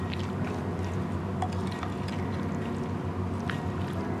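Raw mutton liver pieces coated in spice paste being stirred with a plastic spoon in a glass bowl: soft wet squelching with a few light clicks of the spoon against the glass, over a steady low hum.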